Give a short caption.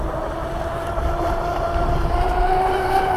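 Proboat Zelos 48 RC catamaran running at top speed.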